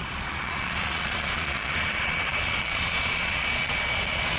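Jet aircraft flying past: a rush of engine noise that swells and then eases slightly, with a steady high whine running through it.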